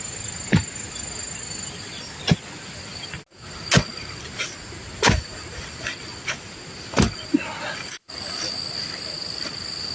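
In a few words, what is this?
bamboo stake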